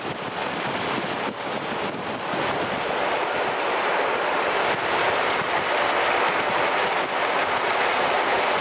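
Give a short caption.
Steady road and wind noise of a vehicle driving along a highway, with wind buffeting the camcorder microphone.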